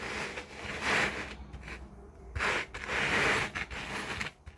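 Rustling and scraping in uneven spells as hands handle a necklace and sort through loose jewelry.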